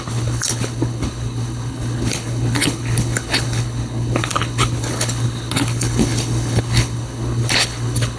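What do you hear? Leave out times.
Trading cards being handled off-camera: scattered light clicks and rustles.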